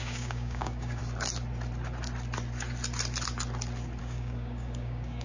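Clear plastic film on a diamond painting canvas crinkling as the canvas is handled, with scattered light clicks and rustles, the sharpest about one and a half seconds in, over a steady low hum.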